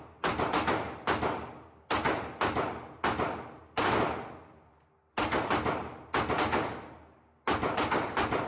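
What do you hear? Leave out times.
Handgun and rifle gunshots at an indoor shooting range, about three dozen in all, each with a long echoing decay.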